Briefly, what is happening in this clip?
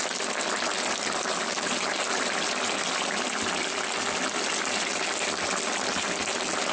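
A pan of chicken curry with potatoes and peas bubbling and sizzling steadily as it cooks.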